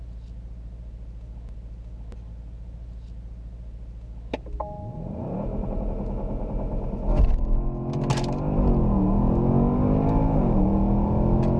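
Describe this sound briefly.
2017 Porsche Panamera Turbo's twin-turbo V8 heard from inside the cabin under full-throttle acceleration.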